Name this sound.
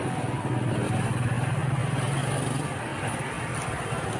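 vehicle engine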